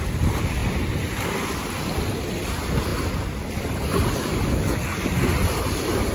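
Small waves washing up and breaking on a sandy shore, with wind rumbling on the microphone.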